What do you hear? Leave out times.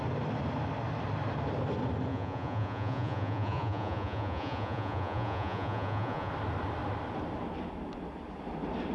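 Toronto Rocket subway train pulling out of a station: two thuds as the doors shut.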